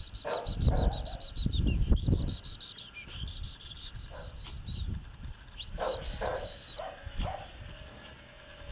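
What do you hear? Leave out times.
High-pitched rapid chirping in runs, with a few short calls and bursts of low rumble on the microphone.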